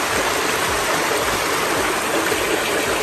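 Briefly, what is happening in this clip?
Small mountain stream rushing steadily down over rocks in a series of little cascades.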